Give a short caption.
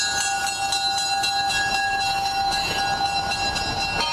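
Locomotives at close range, with a steady sound of several tones held together and unbroken.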